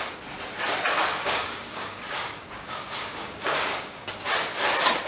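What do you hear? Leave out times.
A 3D-printed light bulb changer on a long pole being handled and raised to a ceiling socket with a bulb in its jaws: a run of irregular rubs, scrapes and light knocks of plastic and pole.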